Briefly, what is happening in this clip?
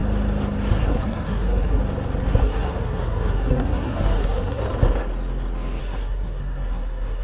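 Steady engine drone under heavy wind rumble on a motorcycle being towed behind a car on a strap to bump-start it.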